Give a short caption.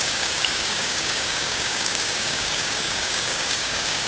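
Steady rain falling under a tree onto wet ground and a puddle, an even hiss with scattered louder single drops.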